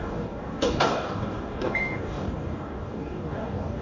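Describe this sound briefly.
Clunks and clicks of a Lamborghini Aventador's rear engine cover being opened and handled, over steady showroom room noise.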